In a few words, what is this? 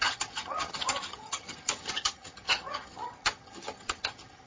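dog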